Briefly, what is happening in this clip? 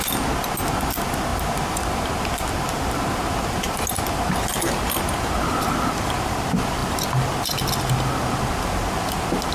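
Steel single pick and tension wrench working in a Brinks padlock's pin-tumbler keyway: irregular small metallic clicks and scrapes as the pins are raked and set, the lock not yet open.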